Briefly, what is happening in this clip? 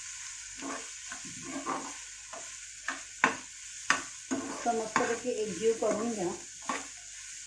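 Chopped onions sizzling in hot oil in a frying pan while a spatula stirs them, scraping and tapping against the pan.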